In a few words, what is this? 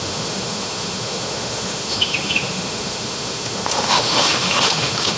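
page turning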